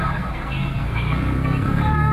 Xinmin Rd., 宜蘭市東門里 - Festival
Festival, Traffic Sound, At the roadside
Sony PCM D50+ Soundman OKM II